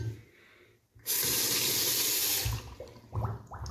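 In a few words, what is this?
water tap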